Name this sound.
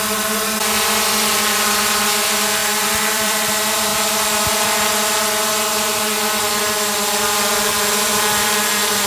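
drone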